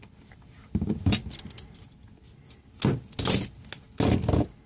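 Clicks, taps and rustles of small hand tools and a power cable being handled and set down on a workbench mat, in short bursts about a second in, three seconds in and four seconds in, the sharpest click about three seconds in.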